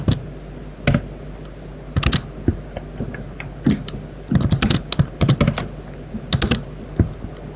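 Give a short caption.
Computer keyboard keys clicking in scattered single taps and short bursts as shortcuts are pressed to copy, paste and enter commands.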